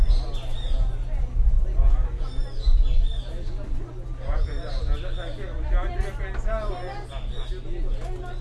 Cra., Medellín, Antioquia, Colombia - Kiosco Comunicación Universidad de Medellín
Conversaciones en el kiosco de comunicación en un día soleado.
Sonido tónico: Personas conversando y pájaros cantando.
Señal sonora: Botella de vidrio, puerta de microondas.
Se grabó con una zoom H6, con micrófono XY.
Tatiana Flórez Ríos - Tatiana Martínez Ospino - Vanessa Zapata Zapata